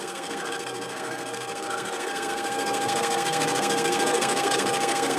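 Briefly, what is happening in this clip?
Metal lathe running and a carbide-insert tool turning down a metal connecting-rod blank in an interrupted cut.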